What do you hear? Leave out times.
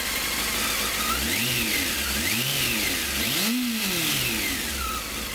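2002 Honda Hornet 600's inline-four engine idling through its stock exhaust, with quick throttle blips that rise and fall in pitch.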